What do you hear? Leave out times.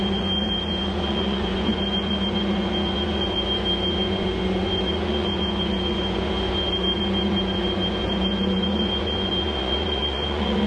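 Ground equipment running beside a parked Avro Vulcan.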